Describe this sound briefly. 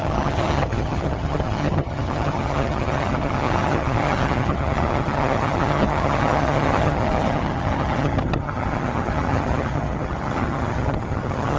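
Car driving on a paved road, heard from inside the cabin as a steady rush of road and wind noise.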